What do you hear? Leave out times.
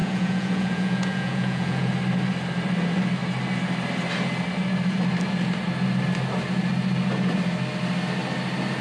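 Diesel railcar running under power, heard from on board.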